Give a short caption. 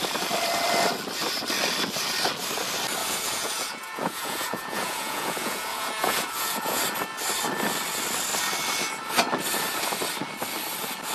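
Turning gouge cutting a spinning wood blank on a wood lathe: a steady hiss of wood being shaved off, broken now and then by short gaps.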